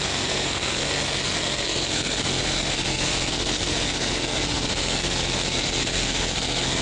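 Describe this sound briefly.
Small homemade elbow steam engine running fast on compressed air.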